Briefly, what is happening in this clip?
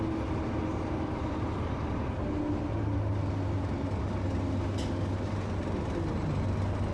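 Scania K94UB bus's 9-litre six-cylinder DC9 diesel with its ZF five-speed automatic gearbox, running under way.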